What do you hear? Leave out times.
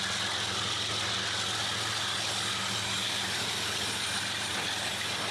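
GE ES44AH diesel locomotive passing close by.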